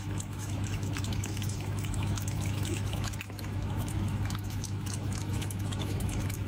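A puppy chewing and biting at soft noodles, a run of small wet clicks, over a steady low hum that stops near the end.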